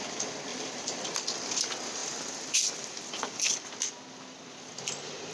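Steady outdoor street background noise with about half a dozen short clicks and knocks scattered through it, the loudest about two and a half and three and a half seconds in.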